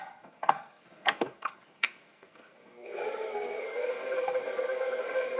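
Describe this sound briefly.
Bowl-lift stand mixer's motor running with the flat beater creaming butter and confectioner's sugar.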